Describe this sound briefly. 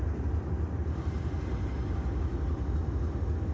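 Minnesota Commercial Railway diesel-electric locomotive idling while stopped, a steady low rumble.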